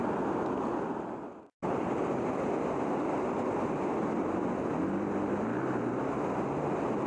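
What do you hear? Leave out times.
Steady rush of river water spilling over a low dam and running past.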